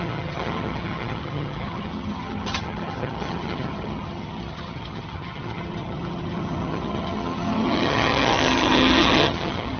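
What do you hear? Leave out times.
Single-turbo Nissan RB26 straight-six of a Skyline R32 GT-R heard from inside the cabin, running on low boost. The revs sink off the throttle.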